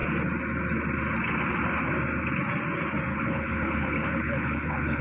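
Daewoo Solar 130 wheeled excavator's diesel engine running steadily under load while its boom and bucket dig soil, swelling briefly just under one and a half seconds in.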